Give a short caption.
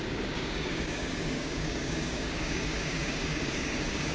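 Steady rush of airflow with a low drone inside a glider's cockpit in flight.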